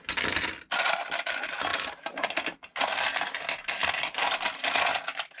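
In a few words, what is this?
metal parts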